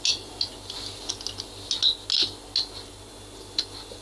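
About a dozen faint, irregular clicks and taps as a phone in its case is pressed into the clamp jaws of a metal motorcycle phone holder and handled for fit.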